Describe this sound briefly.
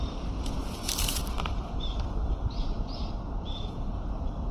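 Outdoor ambience.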